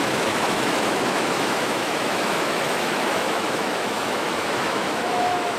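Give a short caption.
Ocean waves breaking and surf washing in close to shore, a steady rushing noise.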